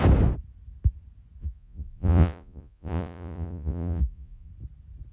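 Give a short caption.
Handling noise on a phone's microphone: bumps and rustling as the phone is moved about close to the body.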